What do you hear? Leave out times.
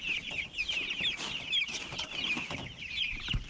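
A brood of baby turkeys and chicks peeping: many short, high, falling cheeps overlapping in a dense, continuous chorus.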